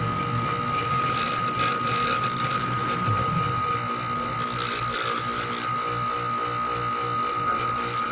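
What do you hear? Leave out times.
Bench grinder running with a steady whine while a small high-speed-steel rod, held in pliers, is ground against the wheel.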